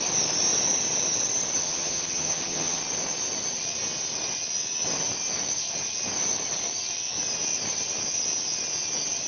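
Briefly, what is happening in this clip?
Small angle grinder with a cutting disc whining at high speed as it cuts through a bicycle frame's tubes.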